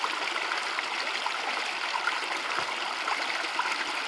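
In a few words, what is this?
creek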